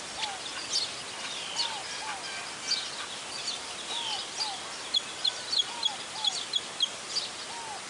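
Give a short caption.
Open-air background with small birds calling.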